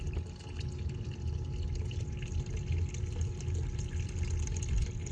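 Small pump in a bucket of vinegar running steadily, with the vinegar pouring back from the return hose and splashing into the bucket: a descaling flush circulating through a tankless water heater after priming.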